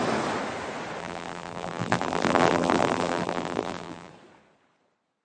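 Ocean waves rushing and breaking, surging a second time about two seconds in, then fading out about four and a half seconds in.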